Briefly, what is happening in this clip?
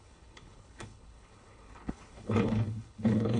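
Lathe tool bit scraping graduation lines into a metal cross-feed dial blank, each line cut with a brief rasping scrape as the tool is drawn across the work.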